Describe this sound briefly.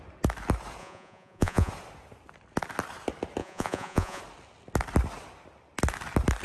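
A 16-shot consumer firework cake ('Brutus', Magnus Fireworks, 200 g class) firing, its tubes going off one after another as sharp shots and bursting reports.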